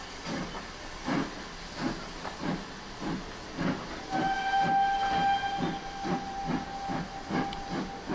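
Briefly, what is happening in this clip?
Steam tank locomotive pulling away with a train of coaches, its exhaust chuffing in regular beats that quicken as it gathers speed.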